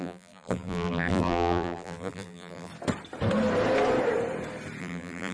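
Recorded dinosaur roars, three long bellowing calls of about a second each, one after another.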